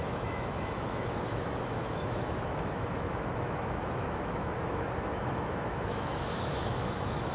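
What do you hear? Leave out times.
Steady low outdoor rumble of city traffic and a distant passenger train, with no distinct events.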